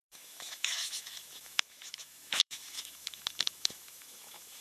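Scattered sharp clicks and knocks with a short rustling splash about a second in, close to the microphone: paddle and canoe-hull handling on the water.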